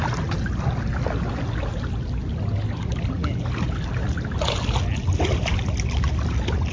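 Swimmers splashing through pool water, with water lapping near the microphone and a cluster of splashes about four and a half seconds in, over a steady low rumble.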